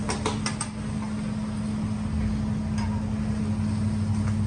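Metal hibachi spatula striking the steel teppanyaki griddle: four quick sharp clanks in the first second, then a lighter tap about three seconds in. A steady low hum runs underneath.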